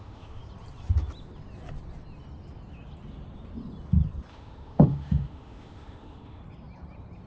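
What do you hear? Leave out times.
Objects being handled and set down on a wooden workbench: a few soft knocks.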